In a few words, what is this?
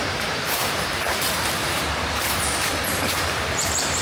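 footsteps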